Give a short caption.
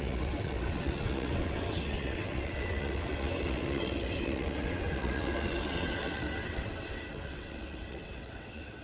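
Freight train of loaded autorack cars rolling past close by: steady wheel-on-rail rumble and clatter with faint high wheel squeal.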